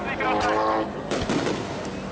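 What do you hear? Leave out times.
Aerial fireworks bursting overhead.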